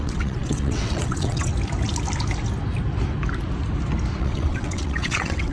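Water trickling and lapping faintly in a shallow plastic kiddie pool, over a low steady rumble.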